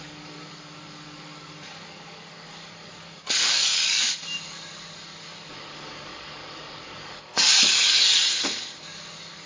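Pneumatic heat press exhausting compressed air in two loud hissing bursts of about a second each, as its platen comes down near the middle and lifts again near the end, each stroke starting with a sharp click. A steady low machine hum runs underneath.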